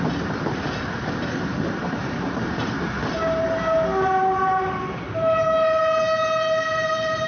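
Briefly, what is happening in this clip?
Passenger train running on the rails, heard from an open carriage window, with a steady rumble and clatter.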